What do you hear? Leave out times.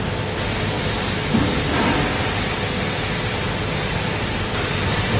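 Optical colour sorter running a batch of washed PET flakes for polymer sorting: a steady rushing hiss with a faint hum, and three short knocks spread through it.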